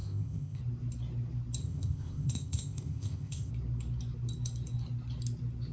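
A steady low electrical hum with a dozen or so faint, light clicks scattered irregularly through it.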